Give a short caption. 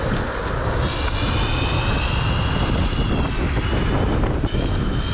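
Electric scooter motor whining at high speed, its pitch climbing as it accelerates in four separate pulls, over heavy wind rush on the microphone.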